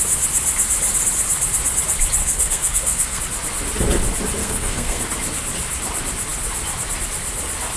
Lądek-Zdrój, Pologne - Accordion
The neighbour is playing accordion.